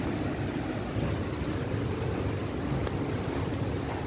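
Strong wind rushing steadily, with a low rumble of wind buffeting the microphone.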